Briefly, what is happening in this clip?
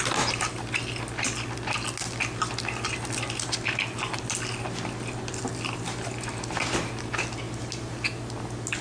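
A person chewing and biting into seafood boil food close to the microphone, with scattered short crunches and cracks.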